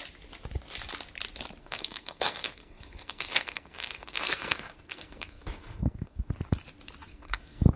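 Thin plastic packaging bags crinkling and rustling as they are handled. A few dull low thumps come in the last few seconds.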